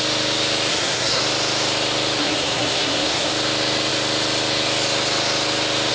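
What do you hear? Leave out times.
Pressure washer running steadily while its wand sprays water, a constant motor drone under the hiss of the spray.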